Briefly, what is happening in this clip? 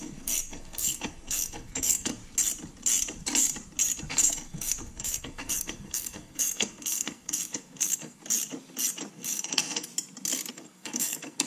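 Ratchet wrench clicking as a Nyloc nut is run down on a bolt.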